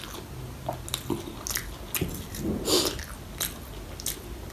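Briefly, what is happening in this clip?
Close-miked chewing and slurping of chowmein noodles, with many wet mouth clicks and smacks at an irregular pace.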